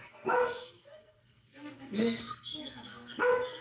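A dog barking: two short, loud barks about three seconds apart, with quieter voices between them.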